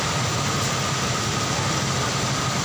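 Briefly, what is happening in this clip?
Steady engine noise of slow, congested street traffic: motorcycle and other vehicle engines running at low speed.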